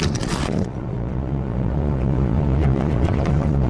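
A screwdriver clicking and knocking against the plastic valve assembly as it is fitted to the spring cartridge's Phillips centre screw, then a few faint ticks as the screw is turned. Under it, a steady low rumble.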